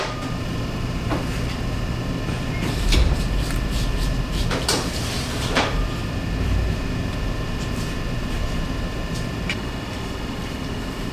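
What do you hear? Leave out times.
Steady hum of bakery machinery with a few thin high tones, under scattered light knocks of baking trays and dough being set down.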